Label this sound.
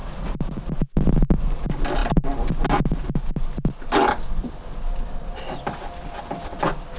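hammer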